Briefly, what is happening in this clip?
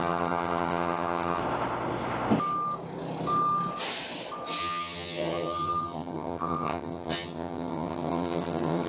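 Heavy diesel engine of a concrete mixer truck and boom pump running steadily.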